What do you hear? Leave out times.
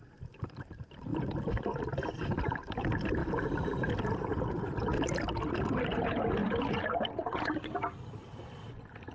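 Scuba diver's exhaled breath bubbling and gurgling out of the regulator close to the microphone.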